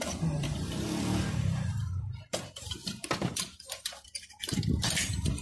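Sharp metallic clicks and clinks of a microwave magnetron's sheet-steel housing and aluminium cooling fins being worked apart by hand, coming thicker near the end. They follow a sustained noisy sound of about two seconds.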